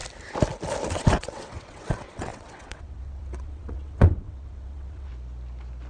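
Phone rubbed and knocked about while carried through grass, rustling and clothing brushing against the microphone. After a cut, a low steady rumble with one hard thump about four seconds in, a car door being shut.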